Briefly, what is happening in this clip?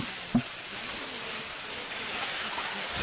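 Radio-controlled 4WD race cars running on the track, heard as a steady hiss of motors and tyres.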